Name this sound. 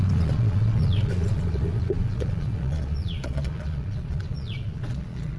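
bird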